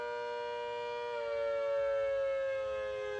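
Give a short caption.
Rotating multi-tone siren (the 'Hurricane') sounding the attack signal.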